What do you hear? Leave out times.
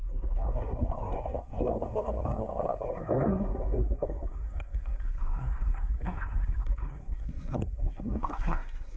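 Muffled underwater sloshing and gurgling picked up by a submerged action camera, with a steady low rumble and scattered small knocks as the water moves against the housing.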